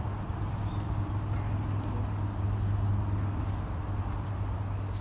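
Steady low motor rumble with a constant low hum.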